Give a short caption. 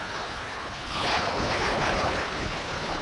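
Ocean surf breaking on the beach.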